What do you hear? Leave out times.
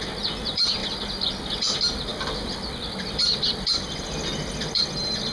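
Outdoor ambience of many short, high bird chirps scattered throughout.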